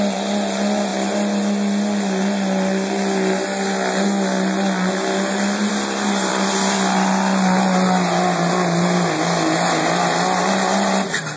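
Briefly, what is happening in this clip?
Dodge Ram diesel pickup pulling a weight-transfer sled at full throttle. The engine holds high, steady revs.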